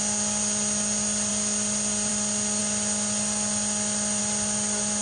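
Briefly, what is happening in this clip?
Home-made CNC router's 2.2 kW water-cooled spindle running at a steady pitch with a high whine, its 5 mm four-flute carbide end mill milling 5 mm aluminium plate in shallow passes.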